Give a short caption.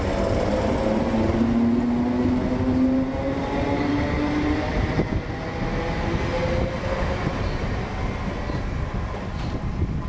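Strathclyde SPT electric multiple unit pulling away along a platform: its motor whine rises steadily in pitch as it gathers speed, over repeated clicks and knocks from the wheels on the rails.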